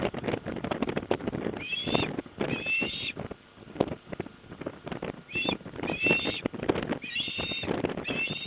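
Eastern osprey calling: a series of short, high, whistled calls coming in groups of two or three. Wind buffets the microphone throughout.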